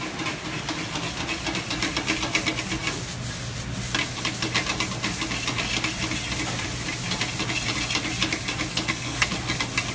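Sliced onions sizzling and crackling in butter in a hot sauté pan as they caramelize, a dense rapid crackle over a steady low hum.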